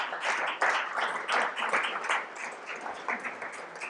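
Audience applauding, the claps thinning out and getting quieter toward the end.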